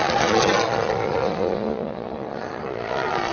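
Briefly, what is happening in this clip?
NASCAR Cup Series cars' V8 engines passing one after another at pit-road pace, each pass falling in pitch as the car goes by.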